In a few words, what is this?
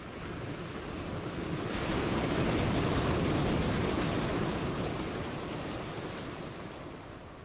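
ocean waves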